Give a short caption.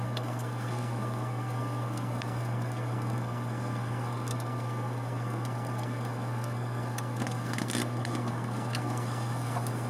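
Microwave oven running with a cordless drill inside it.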